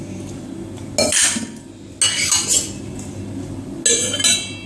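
Stainless steel spoon clinking against steel bowls while scooping curd, in three bouts of clinks about a second apart, the last with a brief metallic ring.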